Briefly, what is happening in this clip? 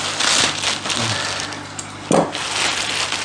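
Thin plastic bag liner crinkling and rustling as it is pulled and handled over a cardboard box.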